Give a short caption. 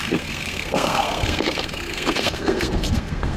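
Mountain bike rolling over a rough dirt and gravel trail: tyre noise with frequent small clicks, knocks and low thumps as the bike rattles over stones and ruts.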